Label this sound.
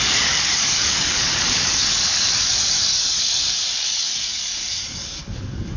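steam locomotive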